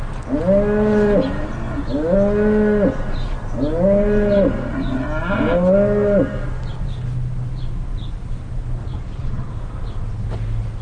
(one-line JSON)
{"title": "heiderscheid, farmstead", "date": "2011-08-08 18:44:00", "description": "At a farmstead nearby a willow.\nA constantly loud mooing cow and moves behind a bush. Other cows answer more silently. Cars passing by in the nearby street, birds chirping and a rooster call.\nHeiderscheid, Bauernhof\nAuf einem Bauernhof neben einer Weide. Eine Kuh muht ständig und laut hinter einen Busch. Andere Kühe antworten etwas leiser. Autos fahren auf der nahe gelegenen Straße vorbei, Vögel zwitschern und ein Hahn kräht.\nHeiderscheid, éolienne\nA côté d’une éolienne, un matin d’été venteux. Le bruit continu d’un générateur à l’intérieur et le bruit du mouvement régulier des pales de l’éolienne. Dans le lointain, on entend le trafic sur la route proche\nProject - Klangraum Our - topographic field recordings, sound objects and social ambiences", "latitude": "49.89", "longitude": "5.98", "altitude": "515", "timezone": "Europe/Luxembourg"}